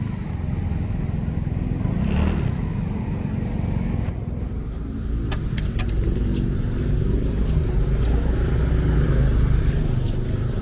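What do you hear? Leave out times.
Motor vehicle engine running, a steady low rumble.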